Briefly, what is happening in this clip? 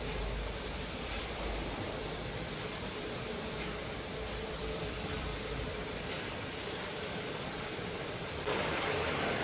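Steady machinery noise of a running hardboard (greyboard) production line.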